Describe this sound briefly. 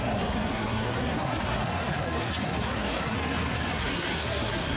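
Police Audi estate car's engine running as the car pulls slowly away, over a steady low rumble of street traffic.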